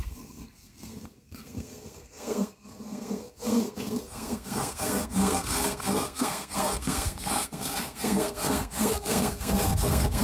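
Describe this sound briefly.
Hands kneading stiff bread dough in a metal bowl.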